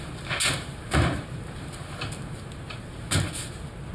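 A few short knocks and thumps over a low room hum, the loudest about a second in, two fainter ones around it.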